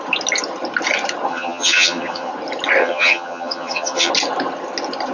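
Hush puppies deep-frying in hot grease in a cast-iron Dutch oven: irregular crackles and pops of the oil over a faint steady hiss.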